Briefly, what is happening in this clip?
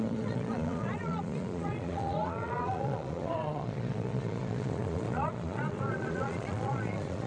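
Several dirt-track modified race cars' engines running as the pack circles the track.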